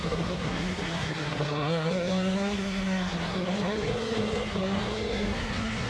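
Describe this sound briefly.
125cc ROK shifter kart's two-stroke engine at racing speed, pitch climbing and dropping back again and again as it runs up through the gears.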